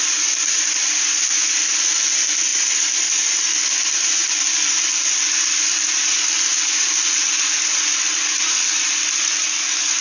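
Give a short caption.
Micro Ace N-gauge model of a Sotetsu commuter train running over a model truss bridge.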